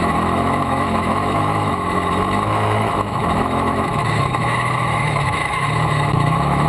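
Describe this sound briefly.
Yamaha YFZ450 quad's single-cylinder four-stroke engine running while ridden, its pitch rising and falling again and again with the throttle, heard loud and close from a camera bolted to the front of the quad. A steady noise from the mount and the wind is heard throughout.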